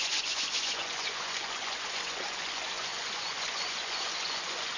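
Sand and grit shaken in a round sieve pan, a rhythmic rasping for about the first second, then a shallow stream flowing steadily.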